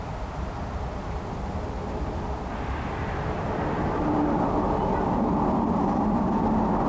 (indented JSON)
{
  "title": "Chem. du Port, Brison-Saint-Innocent, France - Trains en courbe.",
  "date": "2022-10-03 18:10:00",
  "description": "Baie de Grésine près d'une grande courbe du chemin de fer. L'ambiance sonore du lieu a beaucoup changé depuis la fermeture de la RN 991 qui longe le lac pour deux mois de travaux plus aucune voiture. Il reste le vent dans les roseaux quelques oiseaux et les passages de trains.",
  "latitude": "45.73",
  "longitude": "5.89",
  "altitude": "240",
  "timezone": "Europe/Paris"
}